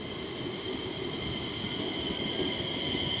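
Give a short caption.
JR West 227 series electric commuter train pulling out on the adjacent track: its motor whine rises in pitch as it accelerates over rumbling wheel noise that grows louder, with a steady high whine throughout.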